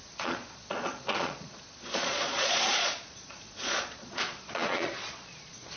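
Cordless drill running bolts through the splitter into the bumper. It goes in short trigger bursts, with one longer run of about a second near the middle.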